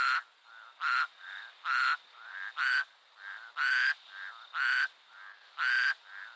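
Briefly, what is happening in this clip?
Frogs calling, in three separate recordings.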